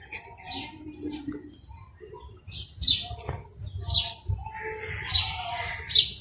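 A bird chirping: short, sharp high chirps repeated about once a second, faint at first and louder from about two and a half seconds in.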